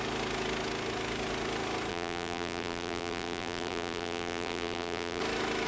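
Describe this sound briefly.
Woodland Mills HM126 portable bandsaw mill running at a steady pitch, its engine driving the band blade through a log as the head is pushed along the cut.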